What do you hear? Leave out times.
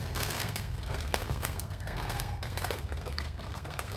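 Plastic crinkling and crackling irregularly as kittens scramble about in it.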